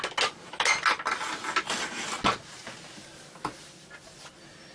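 Metallic clicks and clinks of an anti-static wrist strap being handled and its grounding lead clipped on: several sharp clinks in the first two and a half seconds, then one more click about a second later.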